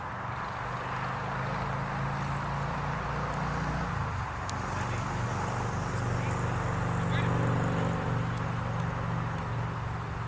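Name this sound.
drone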